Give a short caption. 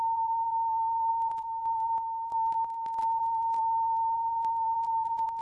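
Broadcast line-up test tone sounding with the pre-programme countdown clock.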